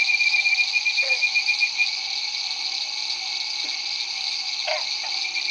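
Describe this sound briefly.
Bird-voiced treefrogs calling.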